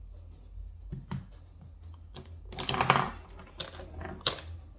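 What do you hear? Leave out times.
Makeup palette and brush being handled close to the microphone: a scatter of sharp clicks and taps.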